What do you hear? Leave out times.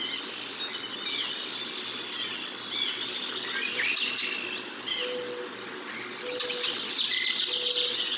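Wild birds singing and calling, with overlapping high songs and chirps.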